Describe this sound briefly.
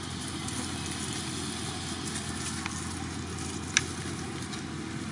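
Steady low outdoor rumble.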